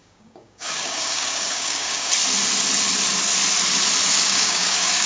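Tap water running into a sink: turned on suddenly about half a second in and running steadily, louder from about two seconds in.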